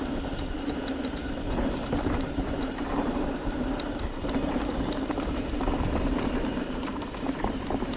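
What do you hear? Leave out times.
Mountain bike descending a dirt trail: wind rushing over the handlebar-mounted camera's microphone, with tyres running on dirt and the bike rattling and knocking over bumps.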